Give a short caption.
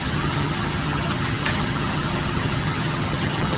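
A steady low mechanical hum, with a few faint clicks now and then.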